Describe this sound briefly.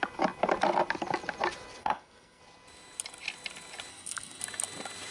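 Hand work on a chainsaw's bar and chain while a new saw chain is fitted.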